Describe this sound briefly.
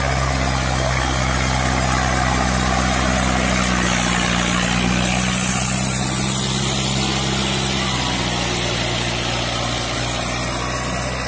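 Mahindra Arjun Ultra-1 555 DI tractor's four-cylinder diesel engine running steadily under load while the tractor pulls a ridging implement through the soil.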